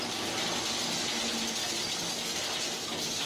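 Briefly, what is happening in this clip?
Metal shredder shredding metal paint buckets.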